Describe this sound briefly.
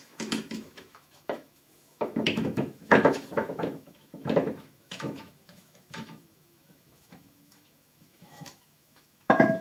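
Metal clanks and knocks of a cast iron slug being seated in a lathe chuck and the chuck key turned to tighten the jaws.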